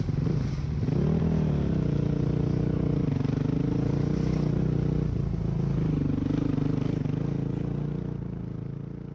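Motocross bike engine running at low speed as it is ridden, with a brief rise in revs about a second in and another about six and a half seconds in, fading out near the end.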